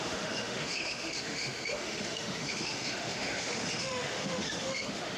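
Arena crowd noise from a live basketball game, with the ball bouncing on the court and many short high sounds scattered through it.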